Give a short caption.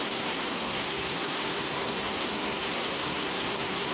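A waterfall and the rocky stream below it: a steady, unbroken rush of falling and tumbling water.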